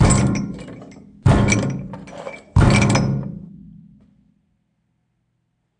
For the 2021 production of Christmas Carol I created an enhance version of Marley knocking. The knock is enhanced with a piano note and a chain.